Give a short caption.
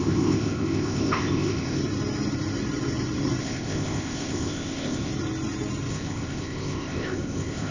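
Steady whir and hiss of a woodworking-shop machine motor running.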